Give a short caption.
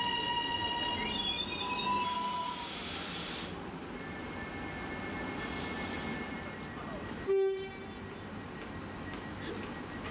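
High Capacity Metro Train electric multiple unit standing at the platform.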